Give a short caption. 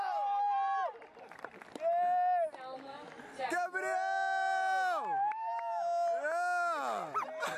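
Young men's voices shouting loud, drawn-out cheers, about six long held yells one after another, each dropping in pitch as it trails off, with several voices overlapping at times.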